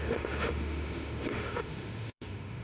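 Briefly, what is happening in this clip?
A steel kitchen knife slicing tomatoes on a wet wooden cutting board.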